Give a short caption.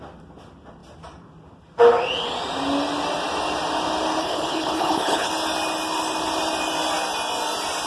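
A few faint clicks.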